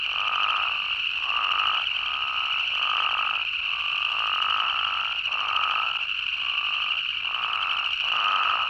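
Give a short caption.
Spadefoot toads calling in a breeding chorus.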